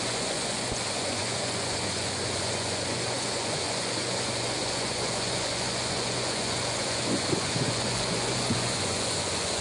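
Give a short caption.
Rushing mountain stream with a Suzuki KingQuad 750 ATV's single-cylinder engine running under it as the quad crawls over rocks through the water.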